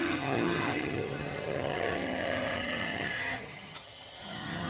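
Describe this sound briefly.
Vintage East German electric jigsaw cutting curves through thin plywood on a test cut after its repair.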